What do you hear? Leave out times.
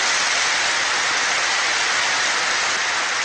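Large audience applauding steadily, a dense even clapping that holds one level throughout.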